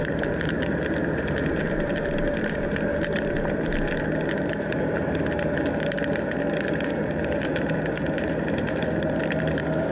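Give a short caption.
Steady motor hum heard underwater.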